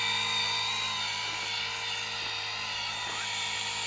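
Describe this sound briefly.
WLToys V950 RC helicopter's brushless electric motor whining high over the whir of its rotor blades as it hovers and flies, the whine wavering up and down in pitch.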